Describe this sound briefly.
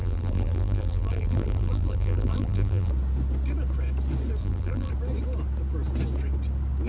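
Steady low road rumble and tyre noise inside a car travelling at highway speed on wet pavement, with an indistinct voice-like sound underneath.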